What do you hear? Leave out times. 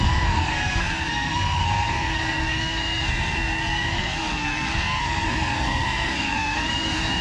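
GEPRC Cinelog35 ducted FPV quadcopter on 6S, its motors and propellers whining steadily in flight.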